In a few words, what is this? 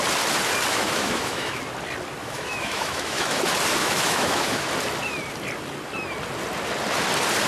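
ocean waves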